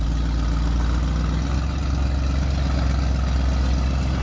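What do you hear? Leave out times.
Gasoline engine of a 1987 Chevrolet C70 dump truck running steadily at a slow driving pace as the truck pulls forward and turns.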